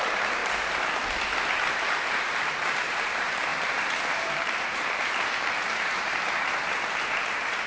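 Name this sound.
applause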